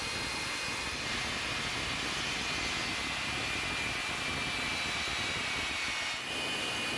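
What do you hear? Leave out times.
Westinghouse J34 turbojet engine running on a pontoon boat: a loud roar with a high turbine whine.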